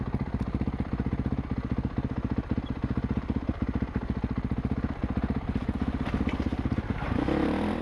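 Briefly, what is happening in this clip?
Dirt bike engine running as the bike is ridden along a trail.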